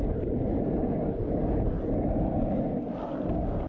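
Steady rumbling roar of skateboard wheels rolling over asphalt, mixed with wind buffeting a moving microphone. It cuts off abruptly just before the end.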